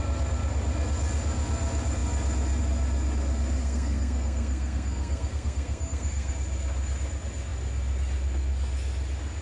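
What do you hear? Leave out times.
Renfe class 333 diesel locomotive hauling a container freight train past at speed.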